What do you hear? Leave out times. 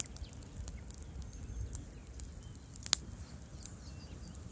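Wood campfire crackling softly.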